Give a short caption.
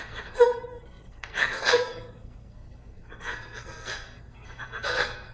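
A woman breathing hard, gasping and panting with effort in a run of short breaths.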